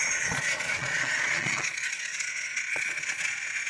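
Plarail Rosie battery-powered toy engine running along plastic track: its small electric motor and gears give a steady high whine, with light clicks and rattles from the wheels on the track.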